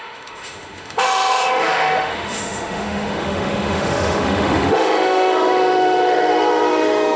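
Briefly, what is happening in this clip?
Kansas City Southern diesel freight train sounding its chime horn.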